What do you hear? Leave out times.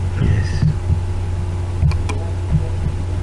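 Steady electrical hum from the recording setup, with scattered soft thumps and a few sharp clicks, typical of computer mouse and desk handling while editing.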